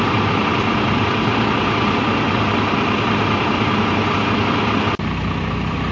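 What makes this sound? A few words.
engine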